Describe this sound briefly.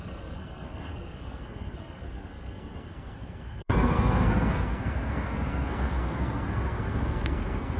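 City road traffic noise: vehicles running past.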